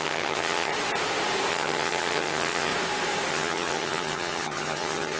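Amtrak Acela trainset rolling past the platform as its trailing electric power car goes by: a steady rushing noise with a faint hum and scattered light clicks.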